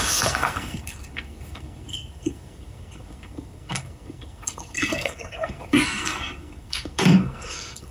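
Milk poured from a plastic jug into a glass mason-jar mug, with a few light knocks of glass and plastic, and one louder thump about six and a half seconds in as something is set down on the table.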